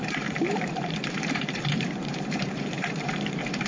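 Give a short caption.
Underwater crackle of irregular sharp clicks, typical of snapping shrimp, picked up by a camera submerged in shallow coastal seawater.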